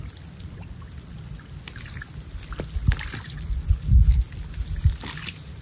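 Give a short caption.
Calm seawater lapping at a snow-covered shore among drifting clumps of snow slush: soft trickles and drips over a low steady wash.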